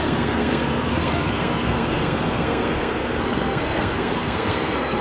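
Passenger coaches rolling past, a steady rumble of wheels on rail with high, drawn-out wheel squeals that come and go.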